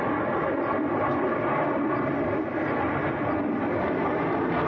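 Military jet aircraft flying overhead, its engine noise loud and steady.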